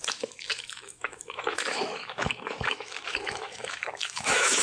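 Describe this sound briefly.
Close-miked chewing of buttery king crab meat.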